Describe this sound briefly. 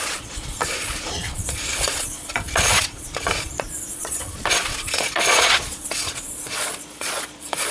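Flat-bladed rake scraping and dragging damp sand in repeated, irregular strokes, levelling high spots in the sand base for a concrete slab.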